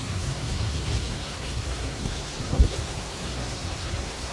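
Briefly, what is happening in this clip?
Steady, even outdoor noise like a hiss of wind or rain.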